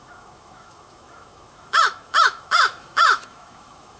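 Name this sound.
crow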